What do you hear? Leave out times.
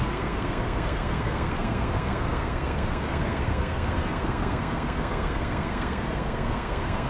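Light rain dripping on concrete close by, over a steady wash of busy traffic on wet roads below. The traffic makes a constant low rumble under the even hiss of the rain.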